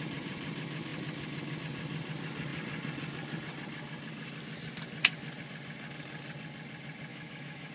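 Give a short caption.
1955 Ford Crown Victoria's engine idling steadily, with three brief clicks.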